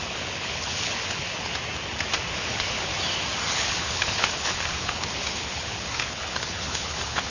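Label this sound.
crackling noise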